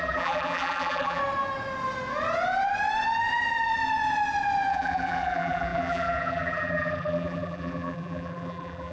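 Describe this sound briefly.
Fire-engine siren wailing.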